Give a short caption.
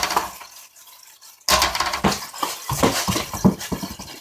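Irregular light knocks and thumps in a small room, with no clear rhythm.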